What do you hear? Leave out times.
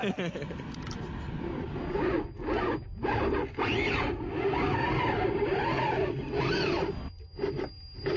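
Radio-controlled rock crawler's electric motor and gearbox whining, the pitch rising and falling with the throttle and stopping and starting in short breaks.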